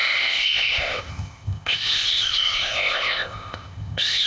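White stork giving hoarse, hissing begging calls in three bouts of a second or so each, separated by short pauses.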